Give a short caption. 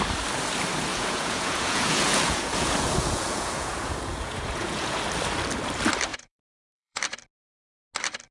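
Small waves breaking and washing through shallow surf, with wind buffeting the microphone.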